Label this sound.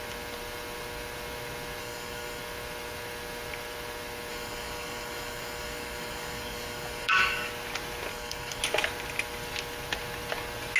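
test probes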